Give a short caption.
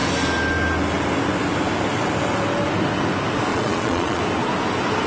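1000 mm automatic knife grinder running, a steady even noise with a faint low hum underneath.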